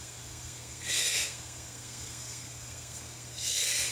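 A woman's audible breaths during a Pilates exercise: two short, hissing breaths about two and a half seconds apart, in time with the cued breathing, over a steady low hum.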